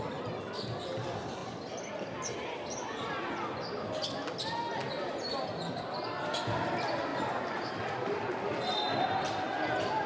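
Basketball bouncing on a hardwood court with scattered sharp knocks, over indistinct voices of players and spectators, all echoing in a large sports hall.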